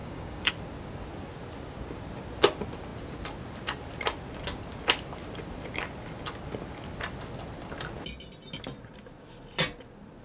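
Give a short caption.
Close-up chewing and biting of an ice cream bar with a crunchy coating: scattered sharp crunches as the shell breaks, between stretches of chewing.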